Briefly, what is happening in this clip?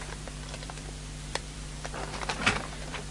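Small objects on a workbench being picked up and moved about: irregular light clicks, taps and rustles, some in quick clusters, over a steady low hum.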